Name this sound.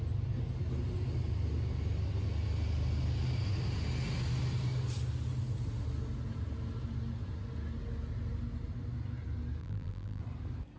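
train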